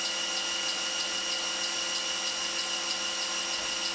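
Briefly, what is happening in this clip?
Fadal CNC mill changing tools with a few sharp clunks.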